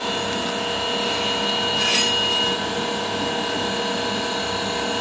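Steady background noise with a faint electrical hum, and one brief faint scrape about two seconds in.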